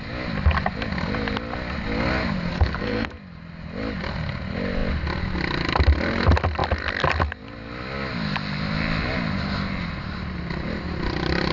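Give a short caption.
Motocross bike engine heard close up on board, revving up in repeated rising sweeps through the gears.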